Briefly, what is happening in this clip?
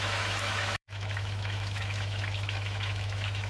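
A whole chicken deep-frying in a pot of hot oil.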